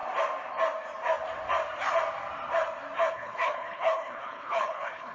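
A dog barking over and over in an even, rapid series, about two to three barks a second.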